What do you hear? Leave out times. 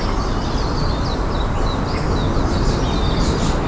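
Small birds chirping over a steady background hiss of outdoor ambience.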